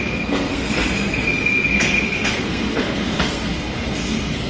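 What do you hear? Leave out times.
Passenger coaches rolling past, their wheels clicking irregularly over rail joints and pointwork over a steady rumble.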